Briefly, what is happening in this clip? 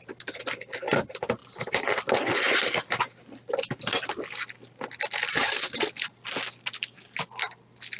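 A trading card box being unpacked and its shiny wrapped packs handled and torn open: irregular crinkling and tearing of the pack wrappers, with a few sharp taps.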